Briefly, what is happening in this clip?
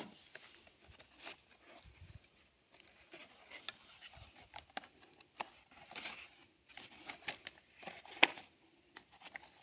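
Cardboard toy box being handled and opened by hand: irregular rustling, scraping and tapping of cardboard and plastic packaging.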